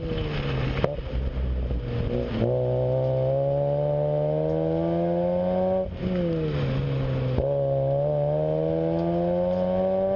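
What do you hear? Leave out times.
2006 Mazda RX-8 rotary engine through a Greddy SP2 exhaust, pulling hard under full throttle.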